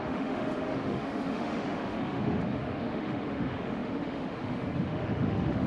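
Steady jet engine noise from a Garuda Indonesia Airbus A330 airliner flaring just above the runway to land, mixed with wind buffeting the microphone.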